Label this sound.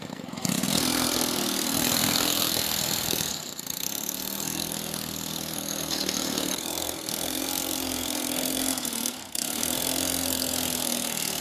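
tractor engine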